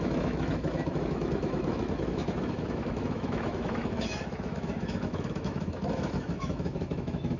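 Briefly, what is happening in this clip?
Diesel shunting locomotive's engine running steadily with a fast, throbbing beat as it hauls a brake van slowly past. A few sharp clicks come through along the way.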